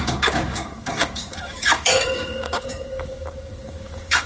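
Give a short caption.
Small pet parrot giving short, sharp squeaks and clicks while it takes food through the cage bars, in groups.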